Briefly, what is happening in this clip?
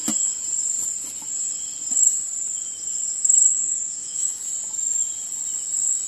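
Night insect chorus: a steady high-pitched trill that swells and fades in a regular rhythm. A few light rustles and knocks of packets and cookware being handled.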